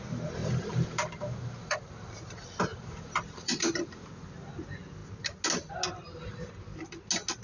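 Irregular sharp metallic clicks and ticks of a wrench turning and knocking against a bolt head on a steel battery-mounting bracket as it is tightened down, about a dozen in all, several coming in quick pairs.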